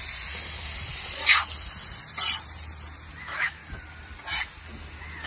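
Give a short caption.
Minced meat and mixed vegetables sizzling on a large round griddle pan over a fire.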